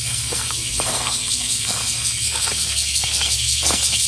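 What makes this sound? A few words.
cicada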